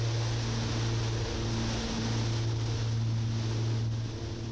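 Hail drumming hard against a Cessna 414's windscreen in flight, a dense, loud rattle over the steady drone of the twin piston engines. It fades out near the end.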